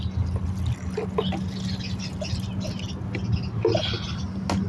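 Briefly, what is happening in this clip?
Screwdriver tip tapping and chipping at a block of ice frozen around a toy truck.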